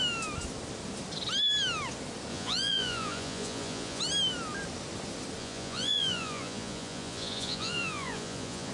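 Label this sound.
kitten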